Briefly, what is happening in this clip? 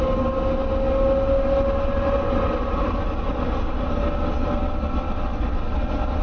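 JR West 221 series electric train running, heard from on board: a steady low rumble of wheels on rail under a motor whine that rises slowly in pitch as the train picks up speed.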